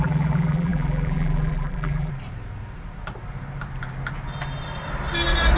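A steady low motor drone that fades out about two seconds in, with a few faint clicks, then a short burst of hissing noise near the end.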